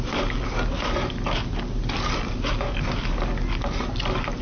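A person chewing a mouthful of crunchy cereal (Cinnamon Toast Crunch and granola in milk) close to the microphone: a run of small, irregular crunches.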